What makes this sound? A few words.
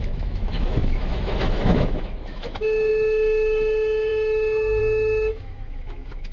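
car horn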